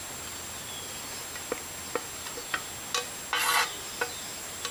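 Spoon knocking and scraping rice out of an aluminium camping pan onto plates: scattered sharp clicks and taps, with a short burst of scraping about three and a half seconds in.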